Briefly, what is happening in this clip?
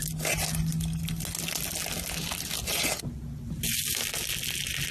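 Crunchy slime and purple foam-bead slime (floam) being squeezed, poked and stretched by hand: repeated bursts of dense crackling and popping, with short lulls between them.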